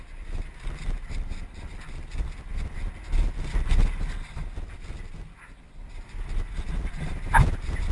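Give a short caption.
Trek Remedy 8 full-suspension mountain bike descending a dirt and gravel trail at speed, heard from a helmet-mounted camera.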